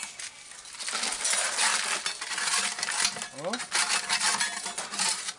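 Dried droppings and seed husks being scraped out of a bird cage's droppings tray into a plastic bucket with a hand scraper: a dense, gritty scraping and rattling that starts about a second in and keeps going. Near the middle there is a single click and a short rising squeak.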